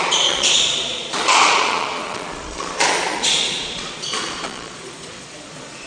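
Squash rally: a squash ball struck by rackets and hitting the walls four times, about a second and a half apart, each hit echoing around the court. Short squeaks of court shoes on the wooden floor come between the hits.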